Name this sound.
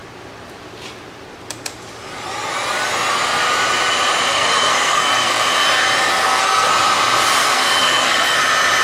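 heat gun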